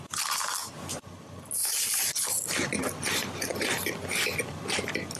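Close-miked biting and crunching of a KitKat Milk Tea wafer bar, then chewing it with many crisp crackles.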